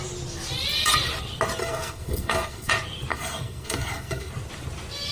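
A spoon stirring and scooping fried nuts out of a pan, knocking and scraping against the pan about seven times, over a faint sizzle of frying.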